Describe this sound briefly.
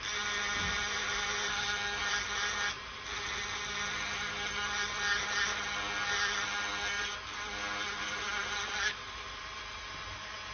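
Handheld rotary tool with a small burr running at a steady high whine while carving a coconut shell.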